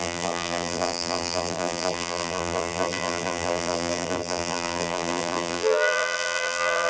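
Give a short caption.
Vintage steam locomotive sounding its steam whistle.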